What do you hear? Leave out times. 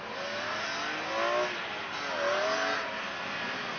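Autocross car's engine revving hard through short rising pulls as it accelerates between cones.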